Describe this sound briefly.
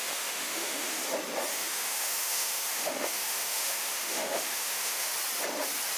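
Pressure washer lance jet blasting water onto tiles: a loud, steady hiss.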